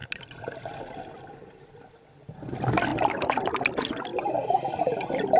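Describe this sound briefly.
Underwater water noise around a diver.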